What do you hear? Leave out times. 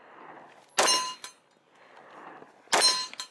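Heckler & Koch VP9 9mm pistol fired at a slow, steady pace.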